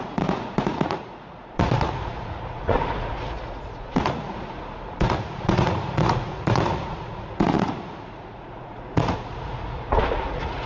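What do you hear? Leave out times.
Aerial firework shells bursting in a continuous barrage of sharp bangs, each trailing off in an echo.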